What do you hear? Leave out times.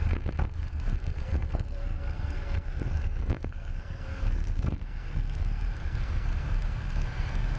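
A heavy loader's diesel engine running steadily with a deep rumble, heard close up from a camera on its bucket.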